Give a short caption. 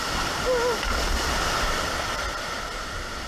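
Fast, flooded whitewater rushing steadily around a canoe running a rapid.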